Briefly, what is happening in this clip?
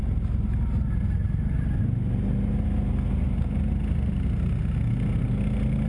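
ATV engine running steadily as the quad is ridden along a muddy trail.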